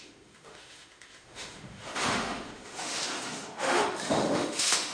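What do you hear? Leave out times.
Sticky 4-inch window-wrap flashing tape being unrolled, cut into strips and handled.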